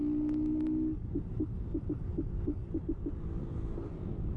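Honda CG 160 Start's single-cylinder engine through a straight Polimet tin-can exhaust, holding a steady note. About a second in, the note breaks into a string of short stuttering blips, about five a second, for roughly two seconds before it evens out again.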